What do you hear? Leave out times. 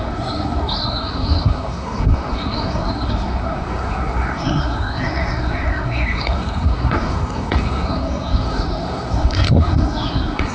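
Marching boots striking tarmac.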